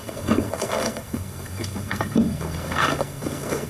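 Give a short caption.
Metal 9-inch tire irons clicking and knocking against a spoked motorcycle wheel's rim as the tire bead is levered back onto it, a series of irregular sharp clinks with some rubbing.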